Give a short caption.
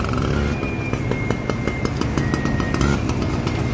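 Petrol-engine cut-off saw cutting through a chained metal gate with an abrasive disc.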